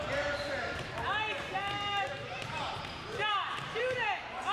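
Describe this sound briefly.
Youth basketball game sounds on a hardwood gym floor: sneakers squeaking, indistinct shouting voices, and a basketball being dribbled.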